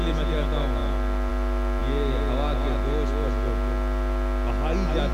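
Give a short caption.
Steady electrical mains hum with a ladder of many overtones in the sound-system feed, with a man's voice speaking faintly beneath it at intervals.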